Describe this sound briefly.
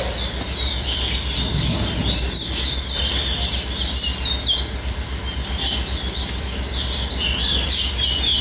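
Caged towa-towa seed finches singing: fast, continuous runs of sharp chirped notes with brief pauses, over a steady low hum.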